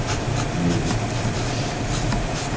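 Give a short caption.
Pen writing on paper: irregular, faint scratching strokes as an equation is written out by hand, over a low steady hum.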